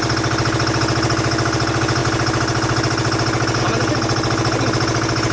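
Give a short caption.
Engine of a motorized outrigger boat (bangka) running steadily under way, a loud even chugging hum.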